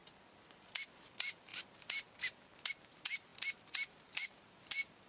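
Sharp metallic clicks from tool work on an engine, about three a second, each with a brief ring.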